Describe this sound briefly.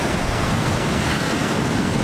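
Heavy ocean surf breaking and washing over rocks: a loud, steady rush of waves.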